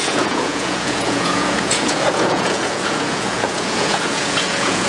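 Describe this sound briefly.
Liebherr R 950 Demolition excavator working a building with its long-reach demolition front: the machine's engine and hydraulics run steadily under a constant crackle of concrete breaking and rubble falling.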